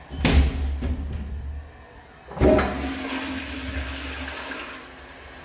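A knock about half a second in, then a toilet flushing: a sudden loud rush of water about two and a half seconds in that holds for a couple of seconds and then eases to a quieter steady flow.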